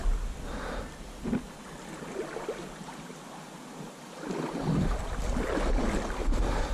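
Shallow river water rushing and lapping close by, with wind rumbling on the microphone; louder at the start and again from about four and a half seconds in.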